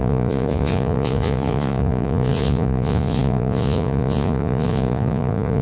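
Kitchen knife chopping into a peeled green papaya held in the hand, Thai-style shredding for papaya salad. A quick run of sharp taps comes about half a second in, then shaving strokes at about two a second.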